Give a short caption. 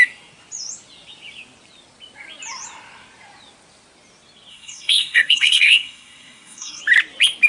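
Red-whiskered bulbul singing.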